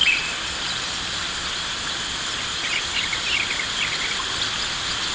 新興橋, 紹雅產業道路 Daren Township - On the bridge
On the bridge, Bird sound, Stream sound
Binaural recordings, Sony PCM D100+ Soundman OKM II